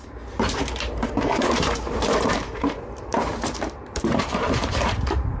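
Hands handling car alarm parts out of a cardboard box: rustling of wiring looms and irregular clicks and knocks of plastic parts being set down on a table.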